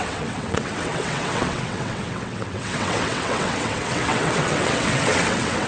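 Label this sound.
wind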